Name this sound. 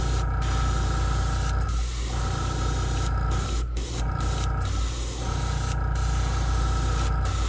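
airbrush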